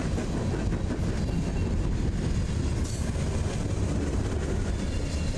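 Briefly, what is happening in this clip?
Covered hopper cars of a long freight train rolling past close by, their steel wheels running steadily over the rails.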